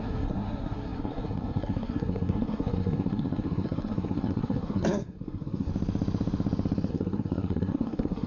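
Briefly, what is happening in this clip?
Motorcycle engine running steadily while under way, its rapid firing pulses close to the microphone.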